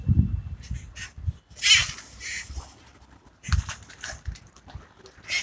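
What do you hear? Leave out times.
Wild parakeets giving harsh calls in short bursts.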